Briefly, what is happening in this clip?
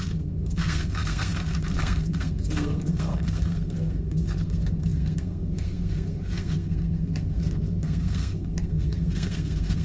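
Dry sunflower husks and a folded sheet of paper rustling and crinkling as the husks are tipped into a glass flask.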